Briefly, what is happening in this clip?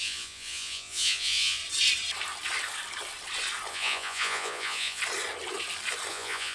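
A cow being milked by hand: jets of milk squirting into a steel pot in quick repeated strokes, hissing into the froth.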